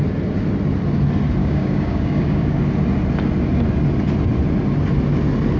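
Indesit IDC8T3 8 kg condenser tumble dryer running its cooldown phase: a steady motor and fan hum as the drum turns, with a few faint ticks in the middle.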